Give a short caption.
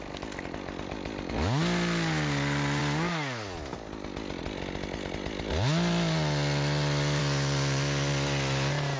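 Two-stroke chainsaw cutting pine limbs up in a tree, revved up and down in about four bursts with the pitch sagging under load.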